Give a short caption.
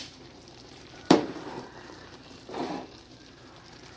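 A slotted metal spoon stirring cooked rice in a metal pot.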